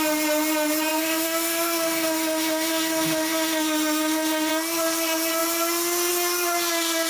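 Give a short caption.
PRIMERO corner (detail) sander switched on and sanding an SPF pine board: a steady electric motor hum with the rasp of sandpaper on wood.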